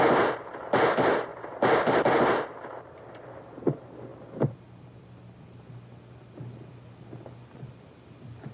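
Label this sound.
gunshots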